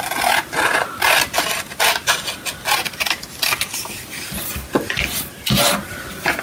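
Scissors snipping through a page of an old atlas map: a faint run of short cuts, about two or three a second, with a short pause about three and a half seconds in.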